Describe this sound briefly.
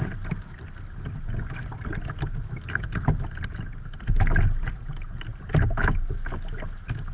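River water rushing and splashing against a kayak's bow, heard close up from the deck as the boat runs through a small whitewater rapid.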